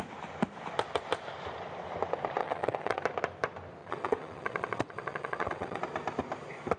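Gunfire from a live-ammunition military exercise: many shots in quick, irregular bursts, with no steady rhythm.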